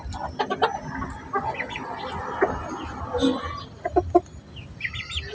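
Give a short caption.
Bantam chickens clucking softly while they feed.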